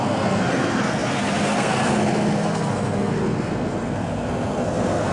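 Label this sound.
pickup truck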